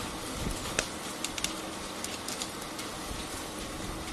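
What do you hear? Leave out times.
Small clicks and knocks of a plastic printer fuser assembly and its wiring connectors being handled and unplugged, over a low steady background rumble.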